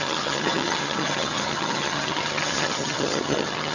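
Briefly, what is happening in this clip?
TVS XL100 moped's small single-cylinder engine running steadily as it is ridden, under a continuous rush of road noise.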